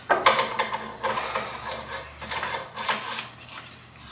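3/4-inch metal pipe elbow fittings clinking and scraping against each other and the pipe as they are handled and fitted, an irregular run of short clicks and scrapes.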